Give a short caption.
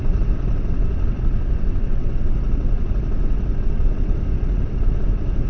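Pickup truck engine idling, heard from inside the cab as a steady low rumble with a faint steady hum above it.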